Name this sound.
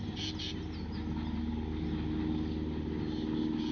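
engine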